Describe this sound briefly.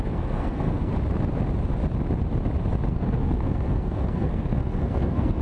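Airflow from a fast speedflying glide buffeting a GoPro's microphone: a loud, steady low rush of wind noise.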